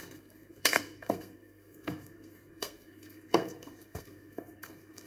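Metal spoon stirring a wet oats-and-egg batter in a stainless steel bowl, clinking and scraping against the bowl in irregular knocks. The loudest knocks come about a second in and again a little past three and a half seconds.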